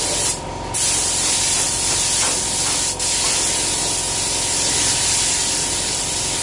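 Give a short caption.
Paint spray gun hissing as it sprays paint in long passes, broken by short pauses when the trigger is let go.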